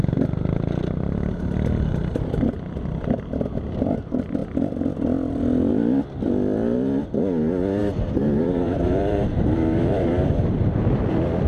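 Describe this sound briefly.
KTM 250 XC-W two-stroke dirt bike engine heard from onboard, running under load. It revs up through the gears in several surges, its pitch climbing and dropping again with each shift and throttle change.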